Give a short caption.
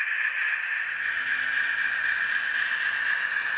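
N scale Athearn 4-6-6-4 Challenger model steam locomotive running on the track, its onboard sound decoder playing a steady steam-engine running sound through its small speaker.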